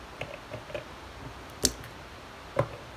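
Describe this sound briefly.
Irregular clicks and knocks of plastic slime tubs and containers being handled, picked up and set down on a tabletop.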